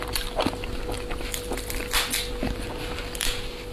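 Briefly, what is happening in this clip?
Spiny lobster shell crackling and snapping as it is pulled apart by hand: a run of sharp, irregular clicks and cracks.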